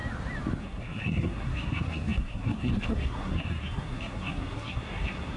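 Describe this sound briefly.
Wind buffeting the microphone.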